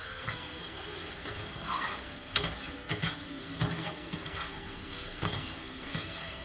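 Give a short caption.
Onion and garlic sizzling in oil in a stainless steel frying pan, the spatula scraping and clicking against the pan as it stirs.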